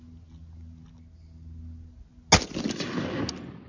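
A single shot from a Zastava M76 rifle in 8mm Mauser about two seconds in, its report echoing and rolling away for more than a second. A short, high metallic ping follows about a second after the shot.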